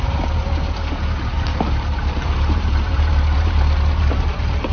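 1955 Series One Land Rover's four-cylinder petrol engine running steadily at low speed as the vehicle crawls past on a gravel track, with a few sharp clicks over the deep rumble.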